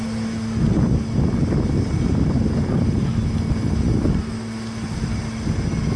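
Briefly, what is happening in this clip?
Steady hum of a drawbridge's drive machinery as the deck is lowered to close.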